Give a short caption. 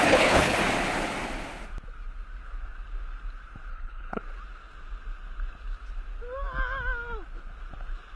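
Small waves breaking and washing over a pebbly lakeshore in a steady surf noise.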